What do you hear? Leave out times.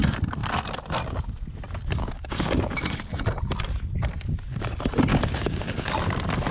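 Rummaging through a curbside recycling bin: plastic and paper packaging, including a large plastic pet-food bag, crinkling and rustling as it is pulled aside, with irregular crackles and knocks.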